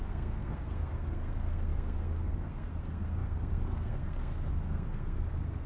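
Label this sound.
rumble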